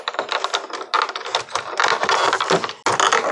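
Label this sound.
plastic packaging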